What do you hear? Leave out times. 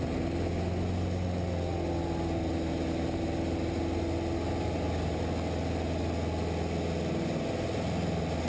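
Cessna 172RG's four-cylinder Lycoming engine and propeller going up to takeoff power for the go part of a touch-and-go.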